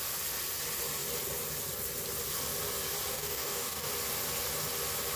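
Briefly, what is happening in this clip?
Handheld shower head spraying a steady hiss of water onto a potted rubber plant's leaves and soil in a bathtub.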